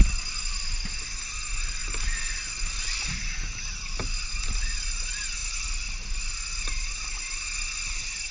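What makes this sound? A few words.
kayak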